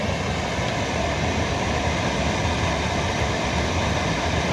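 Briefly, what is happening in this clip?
Primus gas-canister backpacking stove burning at full flame, a loud steady hiss under a stainless pan of water coming to a boil.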